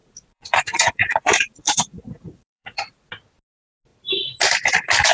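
Computer keyboard typing and clicking heard over a video call: a quick flurry of keystrokes about half a second in, a couple of single clicks, then denser typing near the end.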